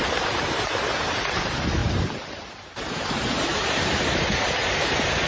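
Steady noise of heavy rain falling on floodwater, with wind on the microphone. It fades away a little over two seconds in and starts again abruptly about a second later.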